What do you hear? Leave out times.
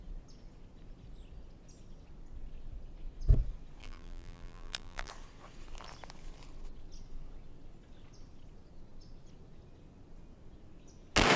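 Small birds chirping over a marsh.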